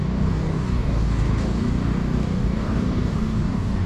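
Steady low rumble of an idling vehicle engine, with street traffic around it.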